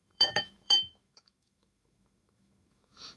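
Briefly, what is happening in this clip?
Close-up eating sounds of a man eating soup from a spoon and chewing bread.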